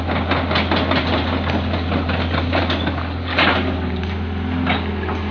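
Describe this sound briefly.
Tracked hydraulic excavator's diesel engine running steadily, with the clanking rattle of its steel tracks and machinery on gravel and stones and a few louder knocks.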